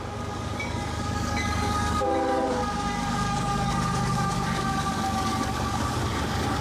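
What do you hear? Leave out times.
Union Pacific diesel locomotives leading a double-stack intermodal freight train.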